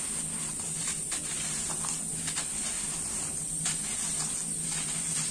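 Dry sand-and-cement powder and clumps crushed and crumbled by hand in a steel bowl: a gritty hiss of sifting grains with many small crunches and clicks as lumps break. A steady low hum runs underneath.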